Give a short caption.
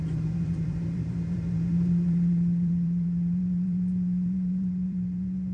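Pratt & Whitney PW4077 turbofan engine of a Boeing 777-200 starting, heard from inside the cabin.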